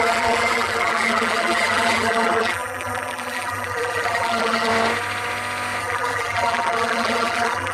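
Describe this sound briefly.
Philips hand immersion blender running submerged in a pot, puréeing boiled potato and onion into a smooth soup base.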